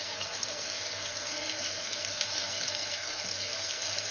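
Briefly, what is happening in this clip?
Water tap running steadily into a sink.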